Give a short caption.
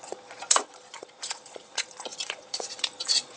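Cutlery clinking and scraping against dishes during a meal, in many quick, irregular clicks, over a steady hum.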